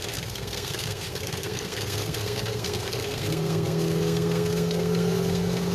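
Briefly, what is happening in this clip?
Heavy rain hitting the roof and windshield of a moving car, heard from inside the cabin, with road noise underneath.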